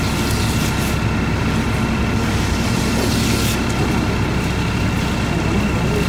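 An engine running steadily at idle: a constant low hum with a thin, unchanging whine above it.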